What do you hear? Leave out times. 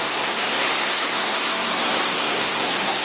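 Waterfall pouring over rock into a pool: a loud, steady rush of falling water.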